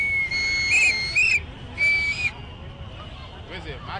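Hand-held whistles blown in two blasts: a long, loud one of about a second and a half that warbles near its end, then a short one about two seconds in. Crowd chatter underneath.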